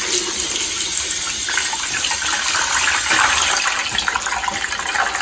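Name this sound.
pouring liquid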